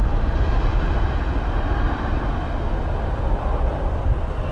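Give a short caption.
Airbus A320neo-family jet airliner taking off.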